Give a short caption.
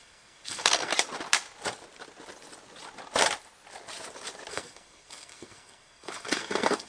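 Plastic bag and tent fabric rustling and crinkling, with sharp clicks and knocks as the plastic parts of a folding portable camping toilet are handled and snapped together.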